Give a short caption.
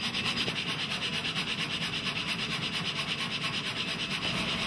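Two-stroke chainsaw running at full revs as it cuts through a log.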